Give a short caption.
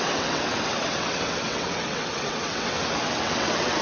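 Steady rush of a mountain stream's fast-flowing water.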